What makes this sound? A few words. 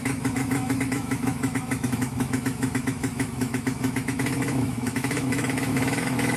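motorcycle engine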